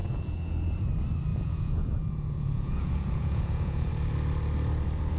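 Motorcycle engine running at a steady cruise on the open road, with wind noise over the microphone.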